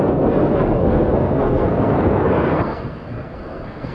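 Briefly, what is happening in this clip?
Wind rushing over the microphone in loud gusts, dropping away briefly several times.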